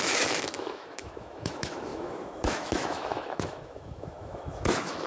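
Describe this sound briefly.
Roman candles firing shot after shot.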